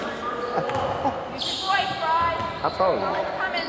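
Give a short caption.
Basketball bouncing on a hardwood gym floor among players' and onlookers' voices, echoing in a large hall.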